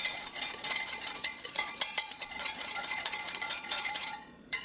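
A whisk stirring dry ground spices in a glass measuring cup, clinking rapidly against the glass, which rings faintly. The stirring stops a little after four seconds in, with one last short burst.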